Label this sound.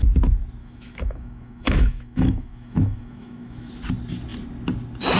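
cordless drill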